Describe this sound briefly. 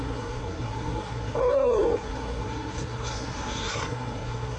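Kittens mewing: three short, wavering mews.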